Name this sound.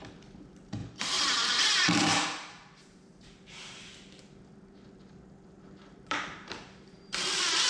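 drill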